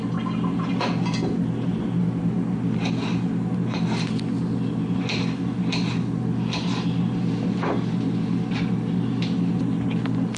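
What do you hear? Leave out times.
Kitchen counter work: irregular light clicks and knocks as potato pieces and the wrapped pork chops are handled, over a steady low hum.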